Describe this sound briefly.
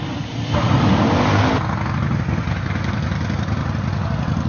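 Small vehicle engine running steadily.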